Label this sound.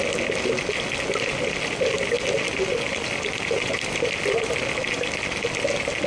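scuba bubbles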